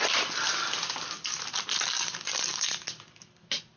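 Plastic mailer and poly bags crinkling and rustling as they are pulled open and rummaged through. The rustling dies down about three seconds in, with one more crinkle near the end.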